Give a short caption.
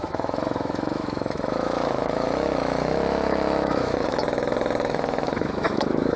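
Motorcycle engine riding a trail.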